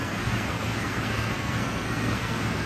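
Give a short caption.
Steady, loud rushing noise with a low hum underneath, like air blowing close to the microphone, with no rhythm or strokes in it.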